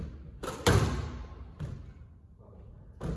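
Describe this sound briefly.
Squash rally: a string of sharp knocks as the ball is struck by the rackets and strikes the walls and floor, echoing in the enclosed court.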